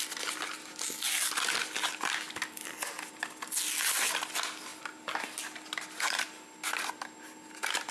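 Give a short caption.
A plastic blister pack crinkling and crackling as it is pried open by hand, and its cardboard backing tearing, in irregular bursts of rustles and rips. A faint steady hum runs underneath.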